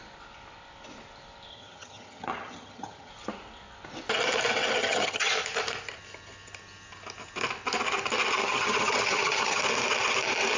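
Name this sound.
hand file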